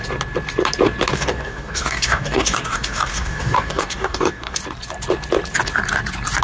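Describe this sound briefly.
Close-miked chewing and wet mouth sounds: a dense run of quick clicks, crackles and lip smacks.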